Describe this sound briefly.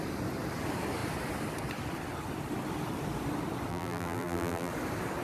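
Steady wash of sea surf mixed with wind, with gusts rumbling on the phone's microphone.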